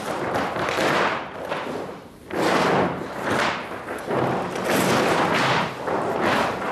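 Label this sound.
paper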